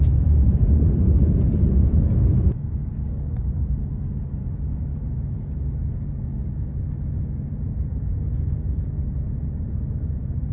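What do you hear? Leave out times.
Steady low rumble of a train running, heard from inside the carriage.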